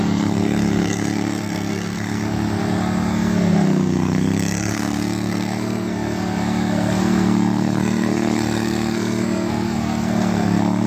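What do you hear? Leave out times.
Riding lawn mower engine running steadily as the mower spins donuts on dirt.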